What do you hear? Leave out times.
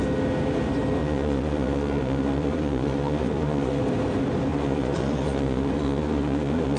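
Steady engine and airflow noise of an airliner heard from inside the passenger cabin in flight, an even drone carrying a couple of constant low hums.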